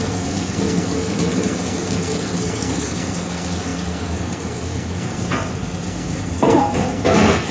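Clatter of metal pots and utensils against a steady background hum, with two loud clanks about six and a half seconds in.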